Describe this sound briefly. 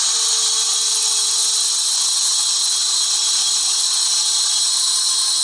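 High-speed pencil grinder with a double-cut carbide burr cutting into a steel chainsaw muffler, enlarging its opening to match a ported exhaust port. A steady high whine under a harsh cutting hiss, and the hiss breaks off for a moment several times as the burr is lifted from the metal.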